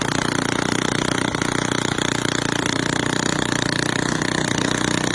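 Small engine mounted on the front of a motorcycle running steadily at idle, spinning a wooden propeller.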